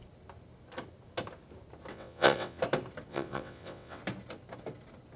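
Hand screwdriver driving screws into a refrigerator's plastic water reservoir access panel: a run of faint, irregular clicks and ticks, the loudest about two and a half seconds in.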